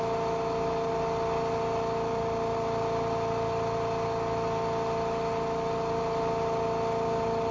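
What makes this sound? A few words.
boat engine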